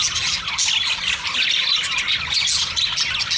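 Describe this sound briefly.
A flock of budgerigars chattering: many high chirps and squawks overlapping without a break.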